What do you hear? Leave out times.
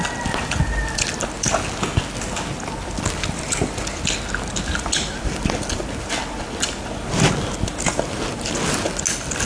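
A person chewing rice and chicken curry eaten by hand, with wet mouth smacks and irregular sharp clicks scattered throughout, along with fingers squishing the rice on the plate.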